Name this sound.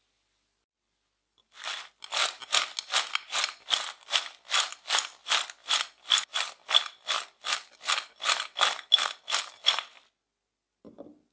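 food tossing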